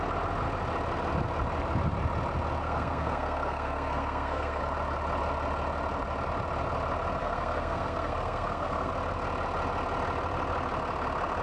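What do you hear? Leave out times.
2004 New Holland TS115A tractor's diesel engine idling steadily.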